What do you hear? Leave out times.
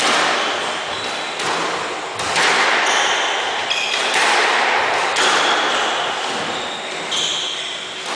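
Squash rally.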